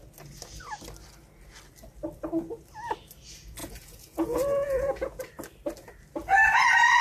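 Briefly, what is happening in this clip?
Chickens clucking.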